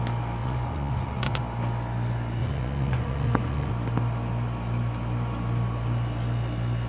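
2013 Friedrich Kuhl 14,000 BTU window air conditioner running, its compressor and fan giving a steady low hum, with a few faint ticks.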